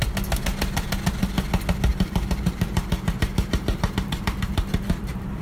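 Crumpled aluminium foil crackling in a fast, even rhythm of about ten rattles a second as it is shaken to tip burnt paper ash into a bowl. The rattling fades out a little before the end.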